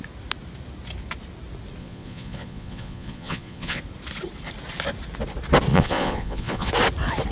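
German Shepherd puppies' paws and claws ticking and pattering on a concrete patio, faint scattered clicks. About six seconds in comes a sudden thump and rustling of fur as a puppy bumps into the microphone.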